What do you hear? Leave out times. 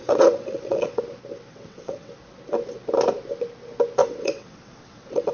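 Handling noise from a microphone pop filter and foam windscreen being fitted: bursts of rubbing, scraping and clicking.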